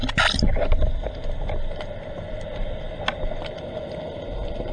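Underwater sound picked up by a camera in its housing: water-movement knocks and rushes in the first second, then a steady low rumble with scattered sharp clicks.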